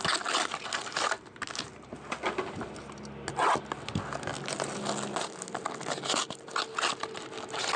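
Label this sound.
foil wrapper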